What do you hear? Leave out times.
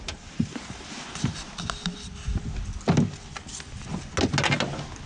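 Scattered hollow knocks and thumps of a small child clambering about in a metal rowboat.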